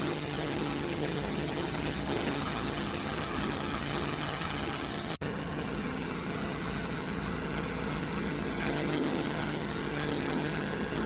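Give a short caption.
Small gas-engine 4-inch wood chipper running loudly and steadily while chipping small tree limbs into shavings.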